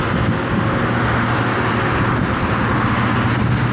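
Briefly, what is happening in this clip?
Road traffic at an intersection: a pickup truck's engine and tyres as it drives away, over a steady low engine hum, with wind buffeting the microphone.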